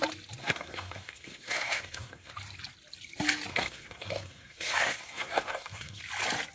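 Shallow muddy water trickling down a narrow channel, with irregular splashes from small snakehead fish (taki) thrashing in it.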